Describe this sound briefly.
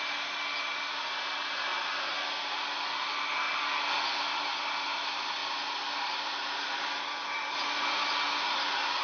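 A small electric motor with a fan switching on.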